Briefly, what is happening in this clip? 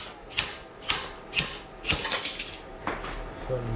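Hammer blows striking steel locking pliers clamped on a leaf-spring shackle bolt held in a bench vise.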